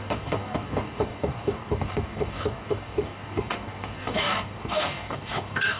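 Chinese cleaver slicing marinated offal on a wooden chopping block, a steady run of quick knocks, about five a second. Near the end come a few scrapes as the blade is dragged across the block and one harder knock.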